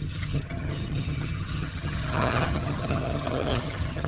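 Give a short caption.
Mountain bike rolling down a dirt woodland singletrack: tyres rumbling over the trail and the bike rattling with scattered knocks over bumps, with wind buffeting the microphone.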